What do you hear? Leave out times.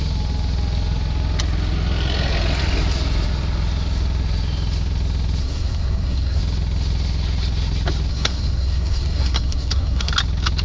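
Car running, heard from inside the cabin: a steady low engine and road drone.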